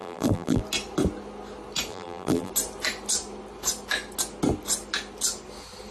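A cat's claws clicking on a hard tiled floor as it walks: irregular sharp taps, two or three a second.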